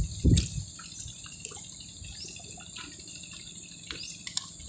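Water dripping and trickling off a fishing net as it is pulled into a small boat, with small scattered drips and ticks. One dull knock about half a second in.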